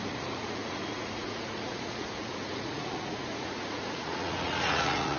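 River water rushing through white-water rapids over rocks, a steady noise of water. About five seconds in, a brief louder swell rises and fades.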